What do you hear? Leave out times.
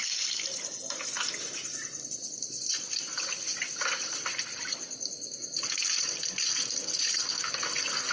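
Water splashing and pouring in uneven bursts as a small dog is bathed, with two short lulls part-way through.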